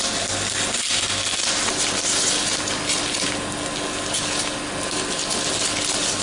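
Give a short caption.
Orange peel being torn off by hands in plastic gloves: faint tearing and crinkling with scattered small clicks, over a low steady hum.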